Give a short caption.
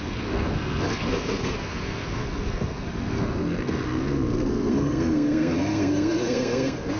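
Yamaha motocross bike's engine, heard on board, revving up and down over and over as the rider works the throttle around a dirt track.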